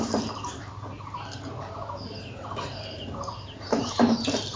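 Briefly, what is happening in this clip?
Fingers mixing and squeezing rice with fish curry gravy on a steel plate.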